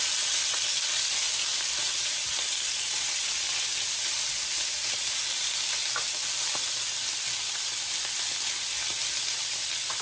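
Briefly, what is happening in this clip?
Pork pieces sizzling as they brown in hot coconut oil in a cast-iron skillet, a steady frying hiss, stirred now and then with a spatula.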